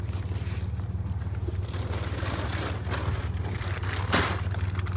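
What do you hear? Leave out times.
Groceries handled out of a shopping cart: plastic wrap on a pack of water bottles crinkling and bags rustling.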